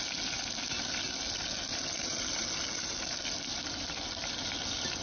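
Karaage-coated rainbow trout pieces deep-frying in oil at about 150 °C: a steady, dense sizzle with a few faint pops.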